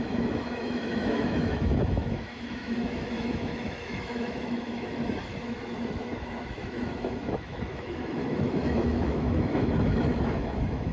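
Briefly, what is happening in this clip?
Freight train of mostly empty container flat wagons rolling past close by, wheels clattering irregularly on the rails. A steady tone runs under the clatter and breaks off now and then.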